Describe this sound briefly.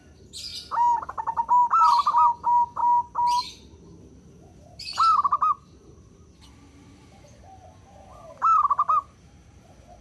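Zebra dove (perkutut) cooing.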